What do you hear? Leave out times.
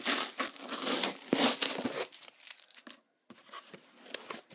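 Packaging being torn open and rustled.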